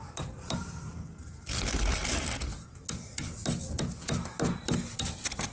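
A hand pounder repeatedly striking dry red clay and brick chunks on a hard floor, crushing them into crumbs: sharp knocks about three a second. About one and a half seconds in there is a longer gritty crunching scrape.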